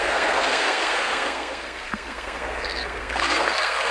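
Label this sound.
birds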